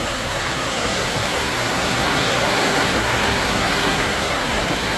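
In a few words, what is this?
rushing water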